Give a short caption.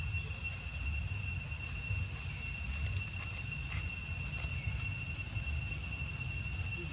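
Outdoor insects, such as cicadas or crickets, drone in one steady, high, even tone over a steady low rumble.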